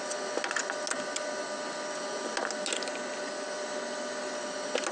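Sharp clicks and knocks of aluminum soft-plastic lure molds being handled and lifted off the bench: a couple near the start, two in the middle and a quick cluster near the end, over a steady faint hum.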